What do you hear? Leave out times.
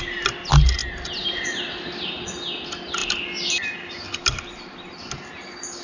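Songbirds chirping and warbling in short overlapping phrases.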